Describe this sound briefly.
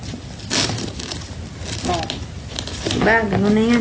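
Protective wrapping on a new handbag's handles crinkling and tearing as it is pulled off, in several short sharp rustles.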